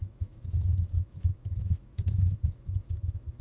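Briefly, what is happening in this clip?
Typing on a computer keyboard: a quick, irregular run of keystrokes, each a short click with a dull low thud.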